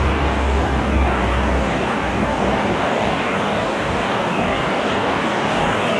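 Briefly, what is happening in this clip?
Steady rush of whitewater from the river and the flood-diversion tunnel outlet.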